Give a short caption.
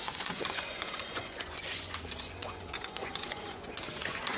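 Hissing and clicking of a protective suit's equipment pack, fitted with gauges and valves.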